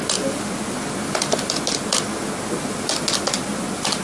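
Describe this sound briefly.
Keys of a handheld calculator being pressed: short sharp clicks in quick irregular runs, coming in several clusters as figures are entered.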